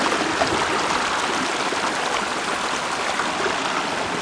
Balian River, Sec., Balian Rd. - Stream
Stream of sound
Sony PCM D50
New Taipei City, Taiwan, July 2012